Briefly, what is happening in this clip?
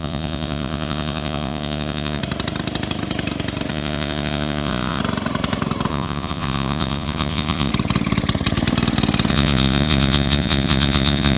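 Single-cylinder two-stroke engine of a 1921 Cleveland lightweight motorcycle running on the road with a fast, even popping exhaust.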